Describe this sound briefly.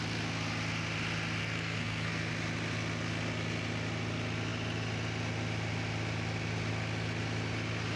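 Mahindra 265 DI Power Plus tractor's three-cylinder diesel engine running steadily, driving a thresher, with the thresher's steady mechanical rush mixed in.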